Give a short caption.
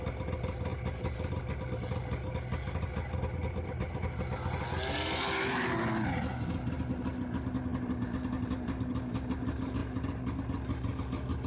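Arctic Cat F1100 turbo snowmobile, a turbocharged four-stroke three-cylinder, running steadily as it circles through deep snow.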